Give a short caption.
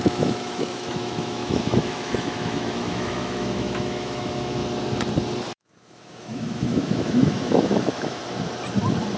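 Outdoor ambience: wind gusting irregularly on the microphone over a faint steady engine hum.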